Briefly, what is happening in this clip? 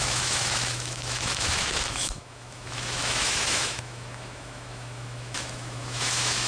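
Repeated heavy breaths with a few short, pitched whimpers, over a steady low hum.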